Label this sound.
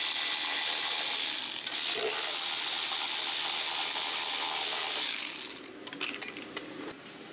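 cordless ratchet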